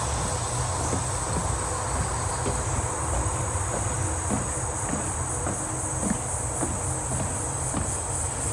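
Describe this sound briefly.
A steady, high-pitched chorus of insects, with soft irregular footfalls on a wooden boardwalk beneath it.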